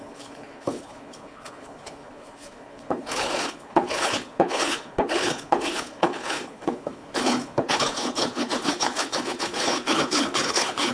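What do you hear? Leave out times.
Edge of a thin luan plywood throat plate being hand-sanded back and forth on a sheet of sandpaper, a dry scratchy rasp, to ease a fit that is still a little snug.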